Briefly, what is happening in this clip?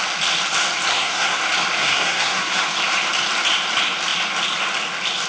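Audience applauding.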